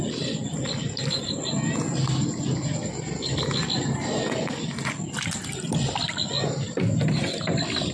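Close handling noise of hands untangling a fish from a nylon gill net: rustling and scattered sharp clicks, with a louder thump about seven seconds in. A thin steady high tone and short high chirps sit behind it.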